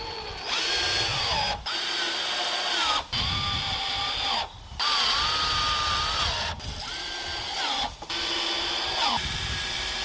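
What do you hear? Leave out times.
Cordless drill driving screws through a front lip into the car's plastic bumper.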